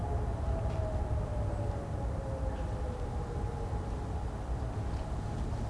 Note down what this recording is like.
sirens testing in Köln, third phase, clear signal, (PCM D50, Primo EM172)